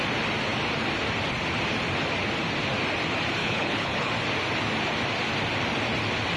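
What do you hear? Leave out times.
Torrential rain pouring down in a thunderstorm, a loud steady hiss, with wind buffeting the microphone.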